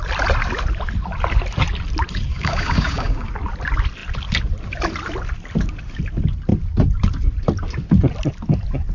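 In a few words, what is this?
water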